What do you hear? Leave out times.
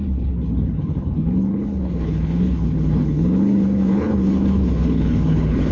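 Off-road race UTV engines running hard as the vehicles pass along the course. The pitch dips and climbs again several times, with sharp rising sweeps as they accelerate.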